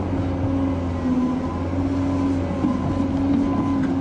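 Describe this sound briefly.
Heavy diesel engines of a Caterpillar 385C excavator and 769D off-highway dump truck running steadily.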